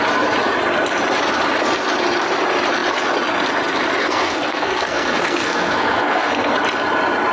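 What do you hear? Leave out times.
Kei truck driving slowly over rough ground, heard close to the front wheel: the small engine running, with the body and suspension rattling.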